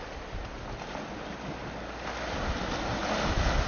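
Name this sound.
sea waves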